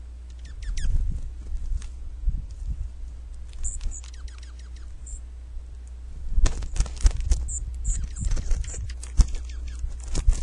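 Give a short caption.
Small birds at a feeder.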